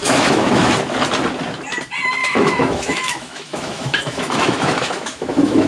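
Rustling and shuffling of plastic bags and clutter being sorted by hand, with a bird call held for about a second and a half starting about one and a half seconds in.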